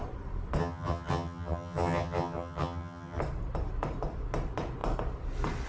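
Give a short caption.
Chalk writing on a chalkboard: a quick, uneven run of sharp taps and short scrapes as a line of handwriting goes up, over a low steady hum.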